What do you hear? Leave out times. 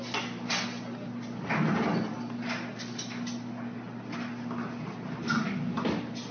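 Scattered light knocks and clicks of a glass jar, its screw lid and utensils being handled on a countertop, over a steady low hum.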